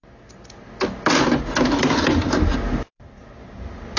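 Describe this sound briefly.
Skincare jars, tubes and bottles being set down and slid onto the plastic grid shelves of a mini fridge.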